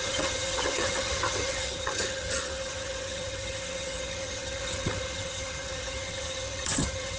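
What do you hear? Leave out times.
Steady electrical hum from a switched-on inverter welding machine, one even tone, with a few sharp metallic clicks and clinks as the earth clamp and electrode holder are handled.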